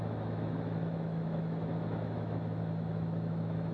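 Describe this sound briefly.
Cockpit drone of a Cessna 310's twin six-cylinder piston engines in flight, mixed with airflow noise. It is a steady, low hum that does not change.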